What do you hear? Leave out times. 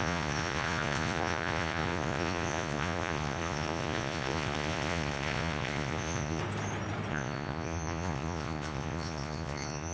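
Heavy demolition excavators' diesel engines running steadily under load.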